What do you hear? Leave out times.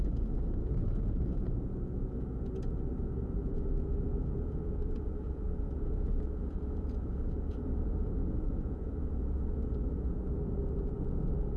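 Subaru Legacy rally car driving slowly, heard from inside the cabin: a steady low boxer-engine drone with road noise.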